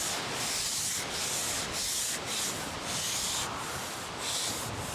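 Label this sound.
scraping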